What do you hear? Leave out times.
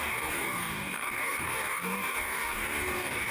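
Race quad's engine under hard throttle, heard from the rider's seat, its pitch climbing and falling again and again through gear changes and corners.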